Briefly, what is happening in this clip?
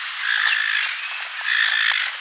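Scattered short chirping animal calls, several overlapping, over a steady high hiss.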